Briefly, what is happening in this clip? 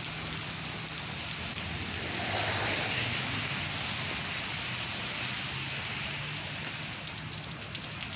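Wet snow falling with a steady fine pattering.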